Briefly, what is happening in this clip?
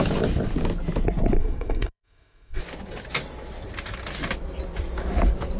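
Scattered knocks and clicks from hands handling a wet/dry vacuum hose, tools and a boat's old water heater tank.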